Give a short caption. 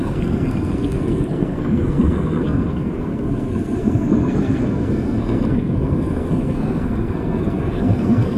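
Bathwater heard from under the surface, as with the ears under water: a steady, muffled low rumble with a few soft bumps.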